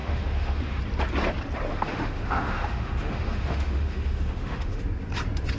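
Low, steady rumble of wind and a boat's motor on the microphone, with a few light knocks and clicks, most of them near the end.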